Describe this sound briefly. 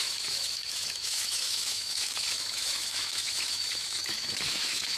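Dry leaves and twigs crinkling and crackling in irregular bursts.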